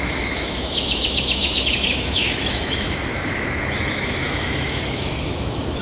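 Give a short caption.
Parrots chirping.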